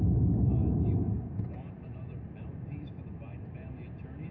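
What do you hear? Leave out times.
Road and tyre noise inside a car on a wet freeway, a steady rumble with hiss.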